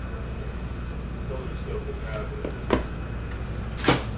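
Two sharp plastic clicks, the louder one near the end, as a card in a clear plastic case is set aside on the table, over a steady faint high-pitched whine and low hum.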